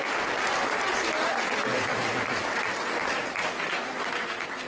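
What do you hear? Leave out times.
Audience applauding, a steady patter of many hands clapping that slowly fades.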